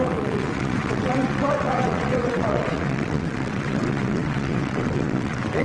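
Indistinct speech, distant and unclear, over a steady rushing noise of outdoor location sound. A brief rising whistle-like tone comes near the end.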